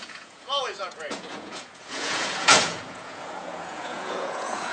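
A sharp knock a little before the middle, then a steady trickle of Marvel Mystery Oil flush draining from the motorcycle engine into a plastic drain pan.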